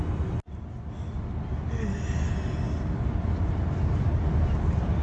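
Steady low rumble of a car heard from inside the cabin: engine and road noise. The sound cuts out for an instant under a second in, then carries on.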